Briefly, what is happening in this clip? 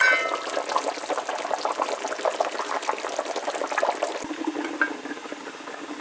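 Duck curry bubbling at a simmer in a large metal pot.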